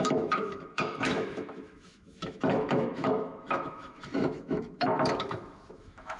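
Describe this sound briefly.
Steel parts scraping and clinking as a bolt and sensor bracket are worked into place by hand on a Cat 259D skid steer's bucket linkage. The sounds come in irregular bursts.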